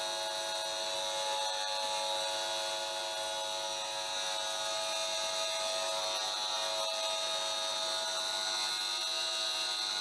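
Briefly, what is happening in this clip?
Esmog Spion EMF meter's audio output giving a steady electric buzz of many layered tones that swells and fades as the meter is swept over grounded shielding.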